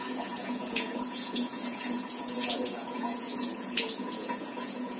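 Water running and splashing steadily over wet hair as it is washed and rinsed by hand.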